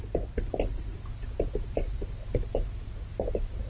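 Computer keyboard keys tapped as numbers are typed in: about a dozen faint, irregular keystrokes.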